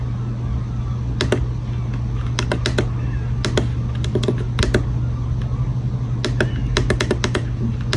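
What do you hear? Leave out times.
Small tactile buttons on a Viofo A119 dashcam clicking under a thumb. The presses come irregularly, sometimes singly and sometimes several in quick succession, as its settings menus are scrolled through, over a low steady hum.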